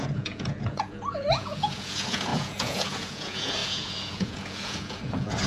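Dishes, a bowl and a plastic cup knocking and clinking on a table during a meal, over a steady low hum.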